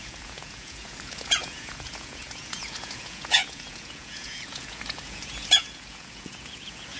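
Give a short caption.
Mute swans and their grey cygnets feeding at the water's edge, with a few short curved calls from the birds.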